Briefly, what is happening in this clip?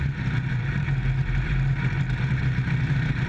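Dirt-track microstock race car engine heard from inside the cockpit, running hard and steadily at racing speed with only slight rises and dips in pitch.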